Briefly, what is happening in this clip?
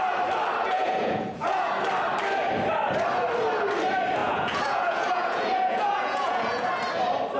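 A small wrestling crowd in a hall, shouting and chanting, with many sharp smacks throughout.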